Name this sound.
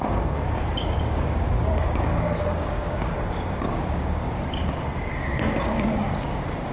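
tennis ball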